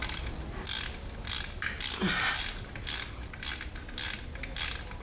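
Hand socket ratchet clicking in short, irregular bursts of strokes as a bolt in a truck's engine bay is turned.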